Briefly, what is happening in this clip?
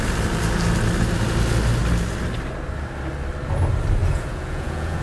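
Land Rover Defender 4x4's engine running steadily at low speed, with wind hiss on the outside microphone.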